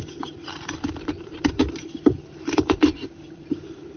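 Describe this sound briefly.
Whittling knife slicing and paring white pine: a run of short, irregular cuts and scrapes as shavings come off the wood.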